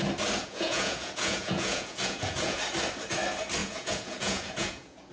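A hacksaw sawing through one strand of a thick three-strand climbing rope, quick back-and-forth rasping strokes at about three a second. The strokes stop about four and a half seconds in, and a single thump follows near the end.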